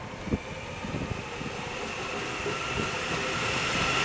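Class 397 electric multiple unit approaching along the platform and passing close, its running noise growing steadily louder with a high whine that strengthens as the cab draws level.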